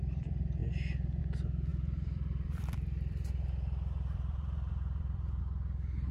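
An engine running steadily at a constant speed, dipping in loudness near the end, with a few light clicks and scuffs over it.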